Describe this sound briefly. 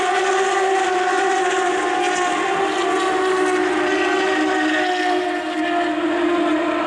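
A pack of Turismo Carretera race cars running past at speed, their engines blending into one loud, steady drone that slowly drops in pitch.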